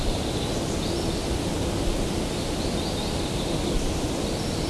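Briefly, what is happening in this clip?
Steady outdoor nature ambience: a soft, even hiss with faint high chirps now and then.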